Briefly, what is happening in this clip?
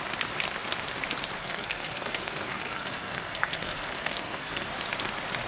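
Steady rain: a dense patter of drops ticking over an even hiss, with a few louder drops standing out.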